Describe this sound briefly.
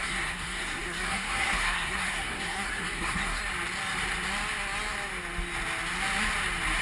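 Honda CR85 two-stroke dirt bike engine running under way, its pitch rising and falling as the throttle is worked.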